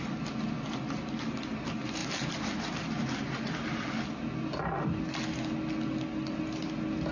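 Serrated bread knife sawing through a soft loaf of homemade white bread, a run of quick scratchy strokes through the crust, then a single thump about four and a half seconds in as the cut finishes. A steady low hum runs underneath.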